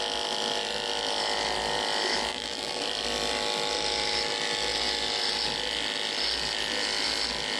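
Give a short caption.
Electric animal clippers buzzing steadily as they shave the fur from a dog's abdomen to prepare the surgical site for a spay.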